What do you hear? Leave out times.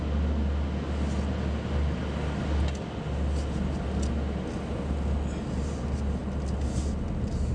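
Steady engine and tyre rumble heard inside a moving car's cabin.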